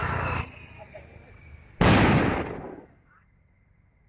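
A firework rocket going up with a loud hiss that cuts off about half a second in, then a single loud bang about two seconds in that dies away over about a second.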